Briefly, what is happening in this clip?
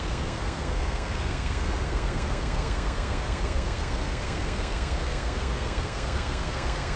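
A cluster of Rocketdyne F-1 rocket engines at full thrust in a static test firing: a loud, steady roar of rushing noise, heaviest in the deep bass, holding level without change in pitch.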